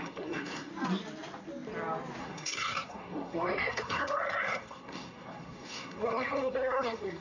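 Serving spoons and dishes clinking as food is dished up, with one sharp ringing clink about two and a half seconds in. A child's high voice rises and falls without clear words in the second half.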